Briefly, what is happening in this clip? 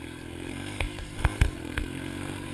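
Quad ATV engine running and revving as it is ridden over sand dunes, its pitch rising and falling.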